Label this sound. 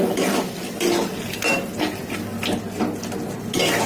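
stirring pan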